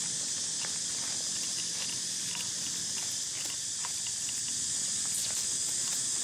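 Steady high-pitched insect drone, with scattered faint clicks and short chirps over it.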